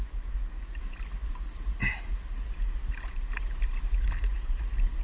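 Shallow river water trickling and gurgling around hands holding a brown trout in the current.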